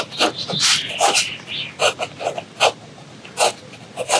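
Sakura Pigma Micron fineliner pen drawing short strokes on watercolour paper: faint, quick, irregular scratches of the nib.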